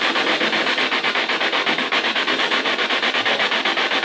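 Loud, steady rasping static, pulsing evenly at about ten pulses a second.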